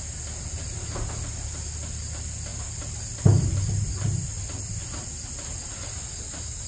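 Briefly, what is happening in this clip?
Steady high-pitched insect chorus, with a few soft knocks and scrapes as epoxy is worked from its tub with a plastic spatula on the aluminum canoe hull.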